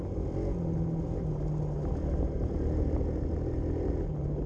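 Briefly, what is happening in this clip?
Kawasaki KLX110 pit bike's four-stroke single-cylinder engine, heard close up from the handlebars while riding, revving up and down in pitch as it is throttled through the gears.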